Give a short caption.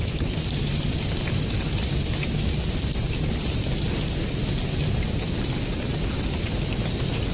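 Steady hiss of water spray from a garden water shower falling like rain on the ground and leaves.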